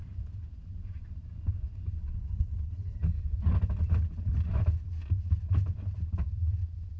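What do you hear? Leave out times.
Cessna 180 ski plane's piston engine running at low power, heard from inside the cabin.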